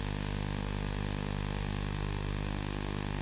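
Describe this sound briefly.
A steady low electrical hum with faint hiss, unchanging throughout. No engine, wave or voice sounds stand out.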